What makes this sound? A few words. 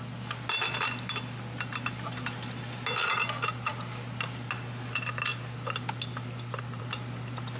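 bolts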